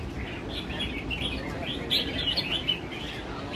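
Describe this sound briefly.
Several caged red-whiskered bulbuls singing at once, their short, bright chirped phrases overlapping continuously.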